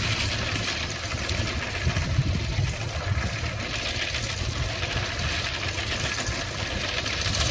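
Chilton DW-1's small 35 horsepower Carden-Ford engine running steadily as the light monoplane rolls across the grass.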